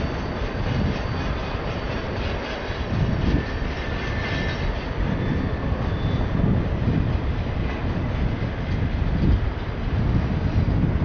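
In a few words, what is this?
freight train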